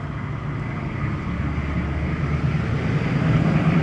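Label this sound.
vehicle engine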